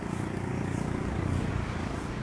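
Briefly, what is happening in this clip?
KAI KT-1 Woongbi trainer's single Pratt & Whitney PT6A turboprop and propeller running as the aircraft rolls along the runway: a steady, low, pitched drone.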